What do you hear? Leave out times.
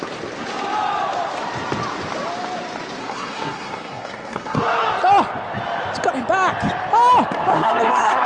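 Indoor badminton doubles rally: crowd cheering and shouting that swells and falls between points.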